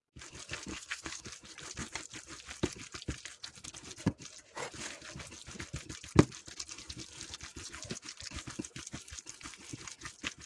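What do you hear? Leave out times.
Minced meat with egg, salt and pepper being kneaded by hand in an enamel bowl: a dense run of irregular wet squelches and small slaps, the meatball mixture being worked together.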